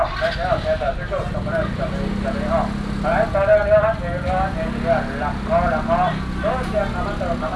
Minsheng Rd., Shetou Township - Vegetables and fruit shop
Vegetables and fruit shop, Traffic sound
Shetou Township, Changhua County, Taiwan, 6 April 2017, ~10:00